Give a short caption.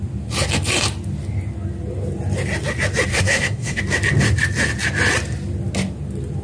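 Kitchen knife sawing back and forth through raw scaled fish skin and flesh to score cuts, making quick repeated rasping strokes with a few sharper clicks.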